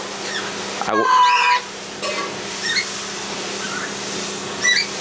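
Pet green parrot making small short chirps and whistles. About a second in, a sharp knock is followed by a brief call from the parrot. A steady low hum runs underneath.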